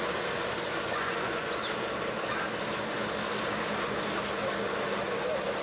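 EMD G12 diesel-electric locomotive with its 12-cylinder 567 engine running steadily as it leads a freight train slowly along the track, giving an even drone of engine and rolling wheels.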